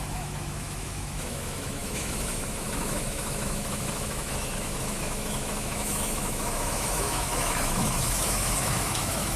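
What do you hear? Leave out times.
Diesel engines of heavily loaded goods trucks running as the trucks pull slowly past one after another.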